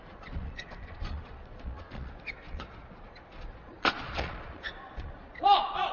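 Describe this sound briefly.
Badminton rally: sharp cracks of rackets striking the shuttlecock at irregular intervals.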